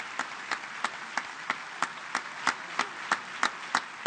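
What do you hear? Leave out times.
Opera house audience applauding.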